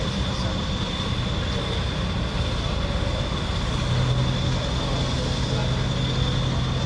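Marine diesel engines of a naval fast attack craft and its attending harbour tug running at low speed as the ship manoeuvres. A steady low rumble with a constant high whine; the low hum grows stronger about three and a half seconds in.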